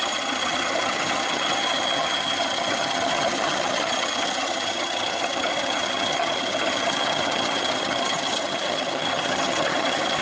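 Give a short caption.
Chelyabinsk T-130M crawler bulldozer's diesel engine running steadily as the machine works over a silage pile, packing it down.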